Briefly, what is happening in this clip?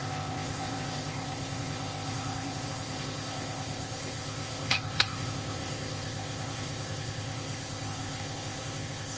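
Steady low machine hum with a few fixed higher tones over an even hiss, unchanging throughout, like a kitchen fan or appliance motor running.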